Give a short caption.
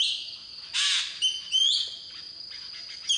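Hair-crested drongo calling.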